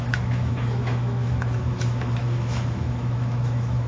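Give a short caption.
Light, scattered metal clicks and ticks from small screws and a metal mounting bracket being handled and driven into a laptop hard drive, over a steady low hum.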